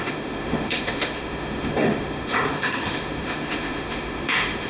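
Soft handling noises: a paper booklet rustling as it is held and turned, with a few small clicks and one sharper click near the end.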